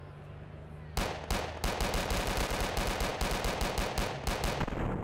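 Simulated gunfire: police handguns firing many shots in quick succession, several a second, starting about a second in and stopping just before the end. Before the shooting, a low steady hum.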